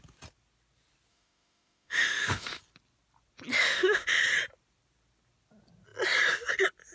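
A young woman crying: three short, breathy sobs, with silence between them.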